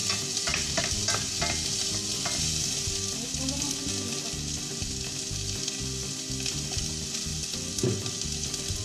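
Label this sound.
frying food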